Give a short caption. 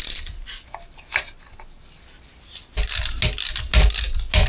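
Bursts of quick metallic clicks and knocks from hand tools and parts being worked on a Kubota B7100 tractor's gearbox during reassembly.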